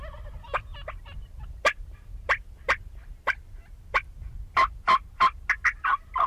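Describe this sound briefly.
Merriam's turkeys calling.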